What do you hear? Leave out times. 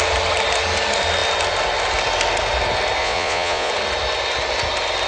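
HO scale model freight cars rolling past on sectional track with plastic roadbed: a steady rolling rattle of small wheels on rail, with many small clicks.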